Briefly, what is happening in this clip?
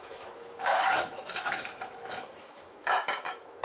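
Metal spatula and spoon scraping and knocking against a nonstick frying pan and a bowl, in irregular clusters of clatter with short pauses between them.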